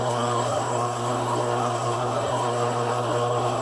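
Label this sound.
lathe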